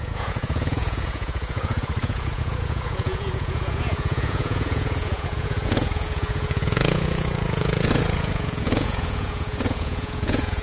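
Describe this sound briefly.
Trials motorcycle engine running at low revs as the bike picks its way over rough ground, with knocks and clatter from the wheels and suspension hitting stones.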